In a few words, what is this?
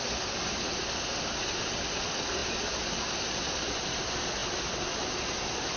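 hiss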